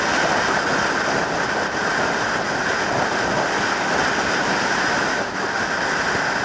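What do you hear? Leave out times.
Wind rushing over the camera microphone on a Yamaha YZF600R Thundercat sportbike at motorway speed.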